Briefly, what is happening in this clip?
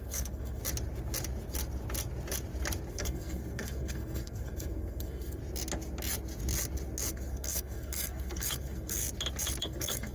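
Irregular clicks, knocks and rubbing from a gloved hand working by feel deep in a car's engine bay while an alternator is taken out, over a steady low hum.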